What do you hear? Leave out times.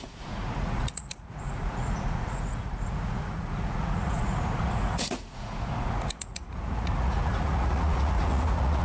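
Remington 1875 CO2 air revolver firing wadcutter pellets.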